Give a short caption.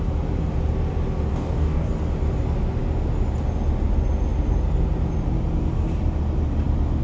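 Engine of a Gillig Advantage LF low-floor transit bus running steadily while the bus moves slowly, heard from inside the driver's cab as a continuous low drone.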